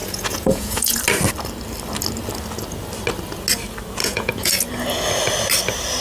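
Metal fork clinking and scraping against a ceramic plate while stirring and lifting masala Maggi noodles: a string of sharp separate clicks, bunched together about four seconds in.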